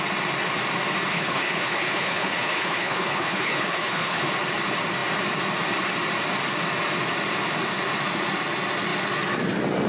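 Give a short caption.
Steady rush of air over a glider's canopy in flight, heard from inside the cockpit, with faint steady whistling tones.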